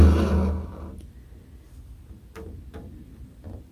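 Embroidery needle and thread worked through cotton fabric in a hoop: a short burst of handling noise at the start that fades within about a second, then a few faint ticks and rustles as the thread is drawn through.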